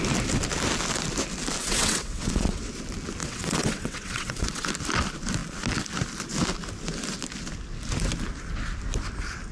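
Close crackling and rustling of dry conifer needles and forest-floor litter as a hand works around and picks bolete mushrooms, with several sharp snaps along the way.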